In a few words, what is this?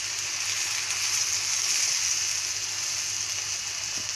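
frying oil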